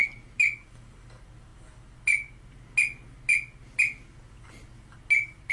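A series of nine short, high whistled notes, each starting sharply, some single and some in quick runs of two to four about half a second apart.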